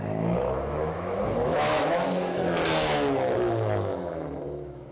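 A car engine revving hard as a car accelerates past, its pitch climbing with two loud surges in the middle, then falling away. A short, fast rattle comes right at the start.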